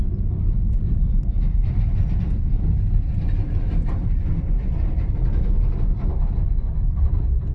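Steady low rumble of a vehicle driving over a rough dirt road, heard from inside the cabin, while a container semi-trailer truck drives close alongside.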